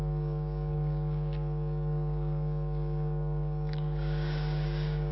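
Steady electrical mains hum with many even overtones, carried by the microphone and sound system. A faint click and a brief soft hiss come about four seconds in.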